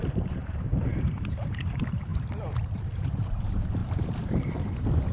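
Choppy sea water splashing and lapping against a camera held at the surface, with wind rumbling on its microphone.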